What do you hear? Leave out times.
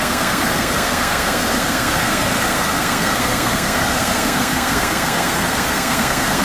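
Water rushing steadily over a reservoir spillway as the reservoir overflows, an even, unbroken roar of falling water.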